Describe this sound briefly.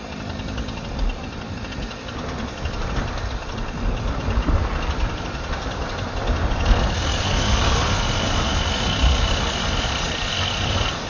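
A vehicle engine running with a steady low rumble.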